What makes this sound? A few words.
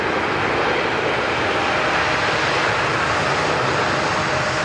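jet engine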